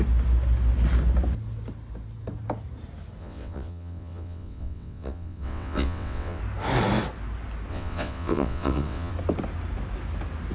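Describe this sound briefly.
Scattered small clicks and taps of a screwdriver and loose screws in the plastic housing of a cordless lawnmower as the screws are taken out and lifted with a magnet.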